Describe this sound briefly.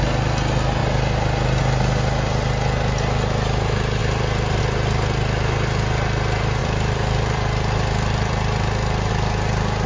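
Petrol engine of a DAKR Golem remote-controlled flail mower running steadily at working speed while cutting tall dry grass.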